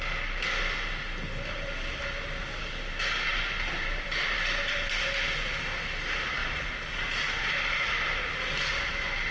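Hockey skates scraping and carving across rink ice in repeated swells of hiss, with a few sharp clacks of sticks or pucks about five seconds in, over a steady low hum from the arena.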